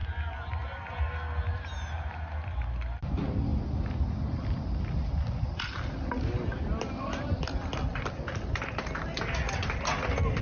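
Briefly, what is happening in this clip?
Baseball bat hitting a pitched ball.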